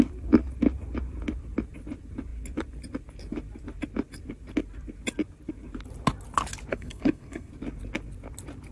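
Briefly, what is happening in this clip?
Chalk being chewed close to the microphone: crisp crunches and clicks in quick succession.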